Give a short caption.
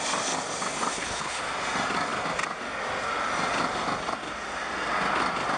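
Steam-hauled passenger train of a BR Standard Class 4MT 2-6-0 passing close by, its coaches rolling over the rails with a continuous rumble and occasional sharp clicks.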